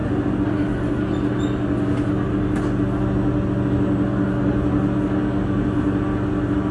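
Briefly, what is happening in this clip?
Inside a Singapore MRT train carriage.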